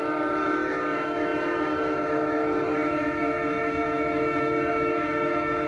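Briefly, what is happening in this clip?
Train-style air horns on passing semi trucks held on without a break, several chords overlapping.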